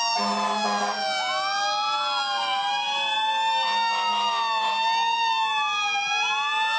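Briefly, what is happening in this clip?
Sirens of several fire engines sounding at once, their wails overlapping and rising and falling, some winding slowly down in long falling tones.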